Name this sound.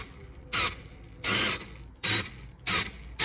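cut-out line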